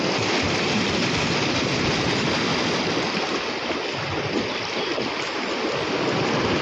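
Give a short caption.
Small sea waves lapping and washing against the rocks at the water's edge: a steady hiss of moving water, with a few sharp clicks.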